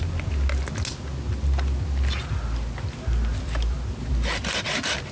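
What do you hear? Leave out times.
Hand saw cutting through wood with quick, even back-and-forth strokes.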